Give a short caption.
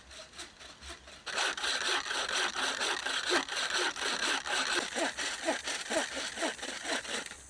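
Hand saw cutting through a log.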